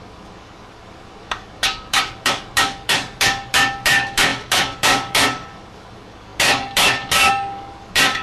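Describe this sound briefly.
Claw hammer driving curved wooden felloe segments into a steel handcar wheel tire.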